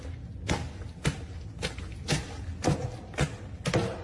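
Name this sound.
clicks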